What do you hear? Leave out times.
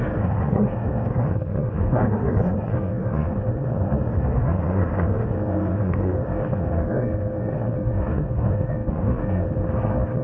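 Motorcycle engine running at highway speed over a steady rush of wind and wet-road noise.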